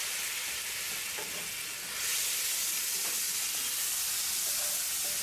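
Water hissing and sizzling in a hot skillet as it deglazes the pan after frying minced meat, with a wooden spatula stirring and scraping the pan bottom. The hiss gets louder about two seconds in, and there is a knock near the end.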